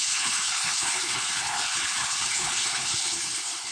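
Dirt-track race cars running at speed as the pack passes the grandstand: a steady, noisy wash of engine sound, with faint spectator voices.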